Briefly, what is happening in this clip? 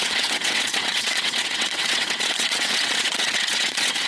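Steady dense crackling and rattling picked up by a bicycle-mounted camera's microphone while the road bike rolls along asphalt.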